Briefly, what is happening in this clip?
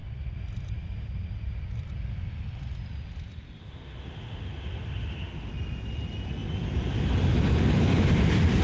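Boeing C-17 Globemaster III's four turbofan engines as the transport rolls out on a dirt runway after touchdown: a steady jet rumble with whines falling in pitch.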